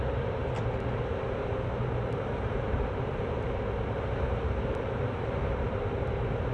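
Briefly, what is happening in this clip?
Cat 304D mini excavator's diesel engine running steadily as the machine works its bucket backfilling soil, with a steady whine over the engine noise.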